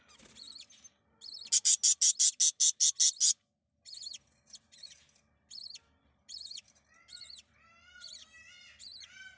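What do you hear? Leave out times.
Budgerigar calling.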